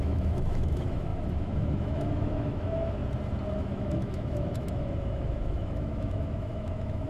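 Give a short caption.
Isuzu Erga CNG (natural-gas) city bus heard from inside the cabin.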